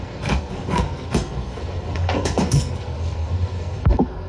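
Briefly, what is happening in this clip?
Handling noise of cut black panels and a pair of scissors on a cutting mat: scattered taps and clicks.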